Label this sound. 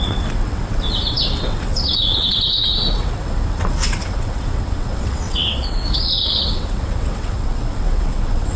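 songbird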